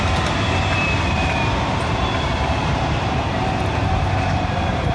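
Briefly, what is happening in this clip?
Jet engines running: a steady rumble with high whining tones that slowly fall in pitch.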